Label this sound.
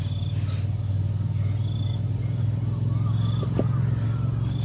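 crickets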